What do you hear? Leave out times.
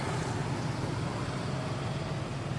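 A steady low engine-like hum under a constant wash of outdoor background noise.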